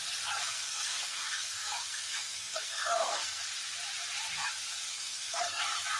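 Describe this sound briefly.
Cauliflower curry sizzling as it fries in a pan, stirred with a spatula that scrapes and clinks against the pan now and then.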